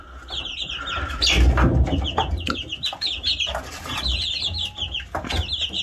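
Young Silkie chicks peeping in quick runs of short, high chirps. About one and a half seconds in there is a louder rustling thump.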